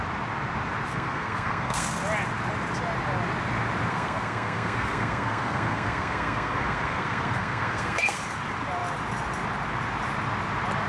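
A baseball bat strikes a pitched ball once, a sharp crack about eight seconds in, over steady outdoor background noise. A shorter, thinner rattle comes near two seconds in.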